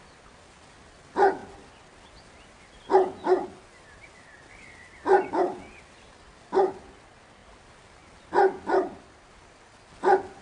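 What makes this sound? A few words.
dog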